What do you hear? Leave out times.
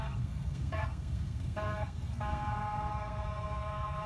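A vehicle horn honks about four short times.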